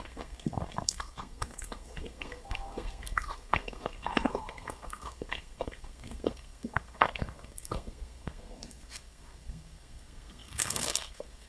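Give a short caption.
Eating Portuguese egg tarts (pastéis de nata): the flaky pastry crunches and crackles under bites, with steady chewing.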